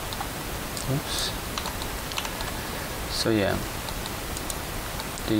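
Sparse, faint clicks of a computer mouse and keyboard while polygons are being selected. A short wordless vocal sound comes about three and a half seconds in.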